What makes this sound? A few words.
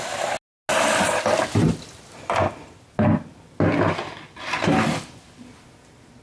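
water tap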